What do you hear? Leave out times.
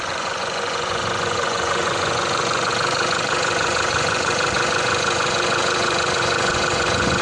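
Nissan ZD30 3.0-litre four-cylinder diesel running with a steady diesel knock, heard close up in the open engine bay.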